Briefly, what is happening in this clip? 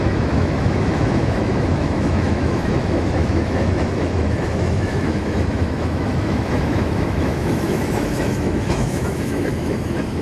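Norfolk Southern diesel freight train sounding its multi-note horn in several blasts.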